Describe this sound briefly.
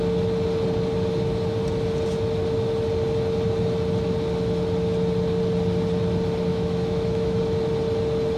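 Embraer E170's turbofan engines heard from inside the cabin, holding a steady whine at idle.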